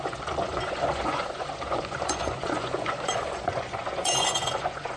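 Homemade ghee sizzling and crackling in a metal pan as it is stirred with a steel spoon, with a few sharp clinks of the spoon against the pan; the butterfat has separated from the milk solids, so the ghee is done.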